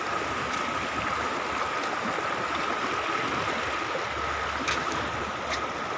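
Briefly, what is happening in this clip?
Swollen floodwater of a river rushing fast and turbulent along a concrete weir wall, a steady even rush of water.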